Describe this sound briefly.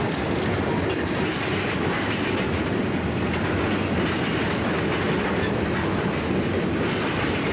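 Freight cars of a long mixed freight train (hoppers, gondolas and covered hoppers) rolling past close by.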